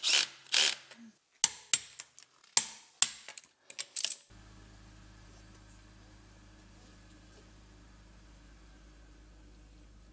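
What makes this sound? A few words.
cordless drill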